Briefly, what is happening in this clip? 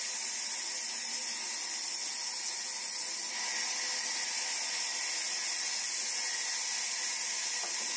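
Sawmill band saw running steadily, its blade ripping wooden planks as they are fed along the table; a continuous loud machine noise with a high hiss.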